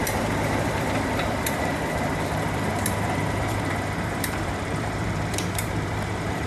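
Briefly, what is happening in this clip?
Class 47 diesel locomotive's Sulzer V12 engine idling with a steady low hum.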